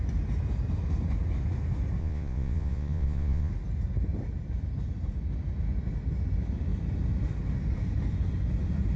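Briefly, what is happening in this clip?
Freight train passing: a steady, continuous rumble and clatter of wheels on rail.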